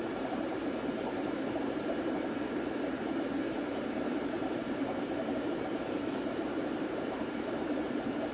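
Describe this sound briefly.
Steady rushing hum of aquarium aeration equipment, an air pump driving sponge filters, with a few faint steady whines above it.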